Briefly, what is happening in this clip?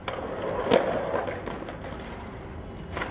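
Skateboard wheels rolling on concrete.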